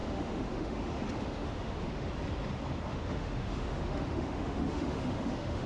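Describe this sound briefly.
Freight cars rolling past on steel wheels, a steady rolling noise of an intermodal train's well cars.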